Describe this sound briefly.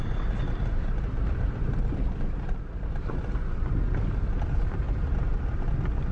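Car driving on a dirt road, heard from inside the cabin: a steady low rumble of tyres on the unpaved surface and the engine.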